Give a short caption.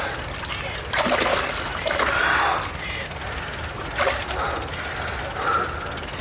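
Water splashing and sloshing in a hole in river ice as a heavy body is pushed under, in uneven splashes.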